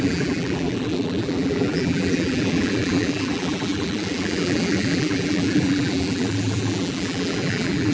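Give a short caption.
Locomotive-hauled passenger train rolling past along a station platform.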